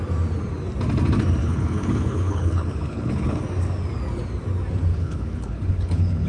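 Road traffic: a vehicle passing with a steady low rumble and a thin high whine that slides down, rises again and falls away.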